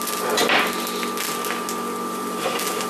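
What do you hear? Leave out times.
Two eggs sizzling as they fry on a round griddle, with a metal spatula scraping under them and tapping on the griddle as they are flipped.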